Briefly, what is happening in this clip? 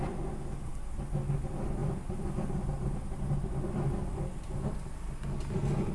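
Steady low roar of gas flame and white wine boiling hard in a small aluminium saucepan on a portable butane stove, as the wine's alcohol burns off.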